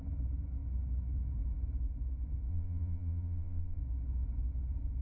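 Car on the move: a steady, low rumble of engine and road noise with no change in pace.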